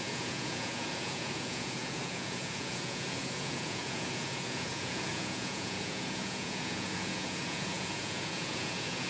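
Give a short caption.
An automatic continuous sugar-coated popcorn machine running: steady machine noise with a low, even hum.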